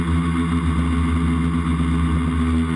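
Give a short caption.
Multicopter's electric motors and propellers running steadily close to the microphone, as heard from on board in flight.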